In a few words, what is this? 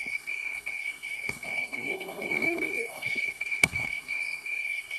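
cricket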